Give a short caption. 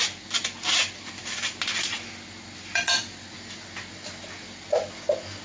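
A plastic spatula scraping and tapping against a strainer and a glass baking dish while cooked penne is spread out.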